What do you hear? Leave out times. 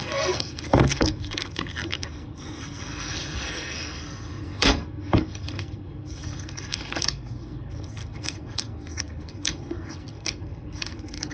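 iPad retail box and its cardboard and plastic packaging being handled.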